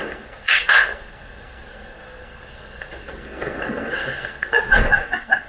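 Two sharp clicks in quick succession about half a second in, like small hard objects knocking. Laughter and talk come at the start and again near the end.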